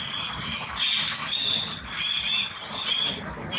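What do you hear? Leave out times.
Newborn macaque giving a rapid series of about five high-pitched squealing cries.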